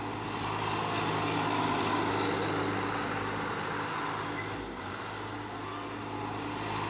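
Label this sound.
tractor engine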